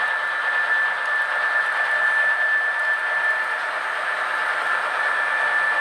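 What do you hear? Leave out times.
Model train running on the layout: a steady whirring hiss with a constant high-pitched whine, and a few faint clicks.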